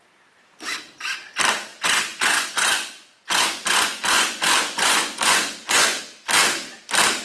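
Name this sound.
drill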